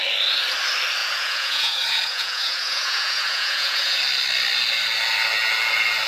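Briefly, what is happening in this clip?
Angle grinder running under load, cutting off a piece.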